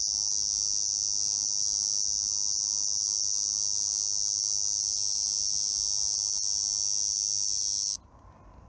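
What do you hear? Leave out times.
A Ko-ezo-zemi cicada (Lyristes bihamatus) singing.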